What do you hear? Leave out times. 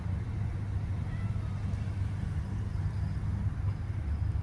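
Steady low rumble of a running vehicle engine, with no change in level.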